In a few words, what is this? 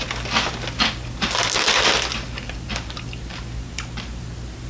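chewing cereal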